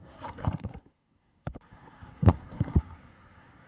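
Handling noise from a phone held close to its microphone: a few irregular knocks and rustles, the loudest about halfway through, with a brief cut to dead silence early on.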